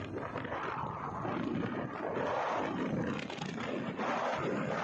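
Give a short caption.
Wind buffeting the phone's microphone on a moving motorcycle, a loud, gusting rush with road noise under it.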